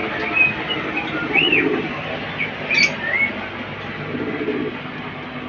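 Pet lovebirds chirping: short, high calls and a few arched, up-and-down notes. A sharp click comes about two and a half seconds in.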